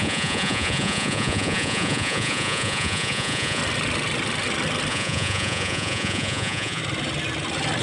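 Engine of a moving road vehicle running steadily, heard from on board: a low hum under an even hiss of road and wind noise.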